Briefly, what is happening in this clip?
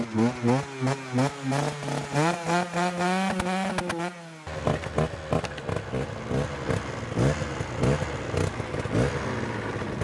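Koshine 150 two-stroke enduro bike engine revved hard up and down over and over while the rear wheel spins on the snow, finding little grip on stock tyres.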